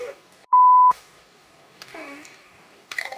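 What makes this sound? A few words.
censor bleep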